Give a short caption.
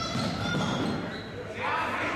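Basketball game in a gym: a ball bouncing on the hardwood floor amid shouting voices of players and spectators.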